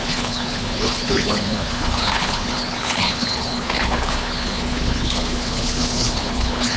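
Small birds chirping with many short high calls over a steady outdoor background, with a low steady hum underneath.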